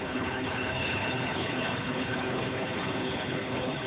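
Intermodal freight cars carrying truck trailers rolling past: a steady rumble of steel wheels on rail, with several faint steady squealing tones from the wheels running through it.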